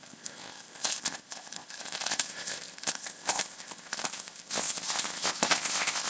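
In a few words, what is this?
plastic wrapping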